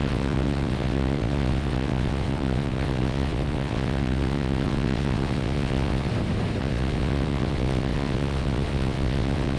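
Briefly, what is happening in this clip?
Steady rush of wind and tyre noise from a car driving at highway speed, an even low roar that does not change.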